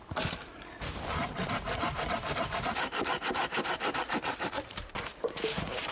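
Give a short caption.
A hand saw cutting through a small green tree trunk in fast back-and-forth strokes.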